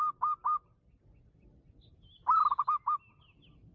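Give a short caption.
Zebra dove (perkutut) cooing: a fast run of about ten short staccato notes.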